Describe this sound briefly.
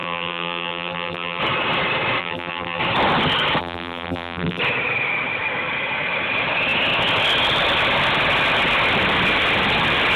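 Home-built gas turbine jet engine running loud: a steady rushing noise with a high whine on top.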